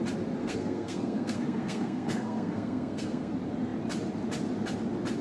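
Steady low hum of a large passenger ship's machinery running at the quayside, with a sharp ticking about two to three times a second over it.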